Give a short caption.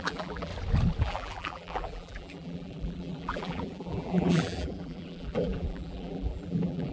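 Clicks and knocks of a fish being landed in an aluminum canoe: the spinning rod and reel being worked and bumping the hull.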